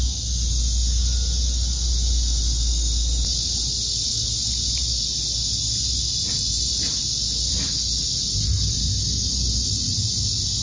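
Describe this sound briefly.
Cicadas singing in a steady, high-pitched chorus.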